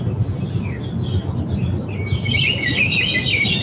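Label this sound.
bird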